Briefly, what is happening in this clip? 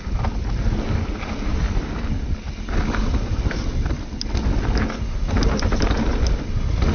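Mountain bike ridden fast down a dirt trail: wind buffeting the camera's microphone over the tyres rolling on dirt, with frequent sharp clicks and rattles from the bike as it goes over bumps.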